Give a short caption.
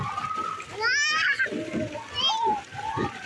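Water splashing in a shallow pool as a small child slides off a water slide into it and children play in the water.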